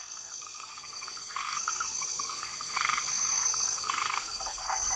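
Night ambience of frogs croaking: three short trilled croaks about a second and a half apart, over a thin, steady high insect chirring.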